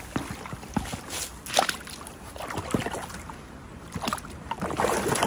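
Legs in rubber-booted chest waders wading through a shallow, iced-over pond. Water sloshes and splashes, with scattered knocks and clinks of broken ice plates and a longer, louder slosh about four and a half seconds in.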